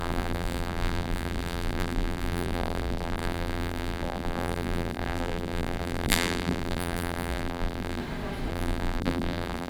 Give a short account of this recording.
In the station hall, lunar New Year, traffic sound, The train passed, Binaural recordings, Sony PCM D100+ Soundman OKM II